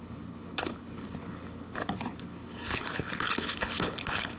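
Metal spoon stirring a sticky soap-and-salt slime mixture in a plastic bowl. There is a single tap under a second in, then from about three seconds a quick run of crackling clicks as the spoon scrapes and knocks against the plastic.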